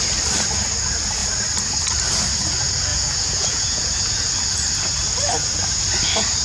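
Insects buzzing in a steady, high-pitched drone, over a low rumble with a few faint clicks.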